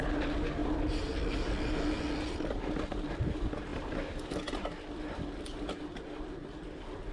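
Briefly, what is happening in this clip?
A mountain bike rolling along a dirt trail: tyre noise and a low rumble, with a steady hum and frequent short knocks and rattles as the bike goes over bumps.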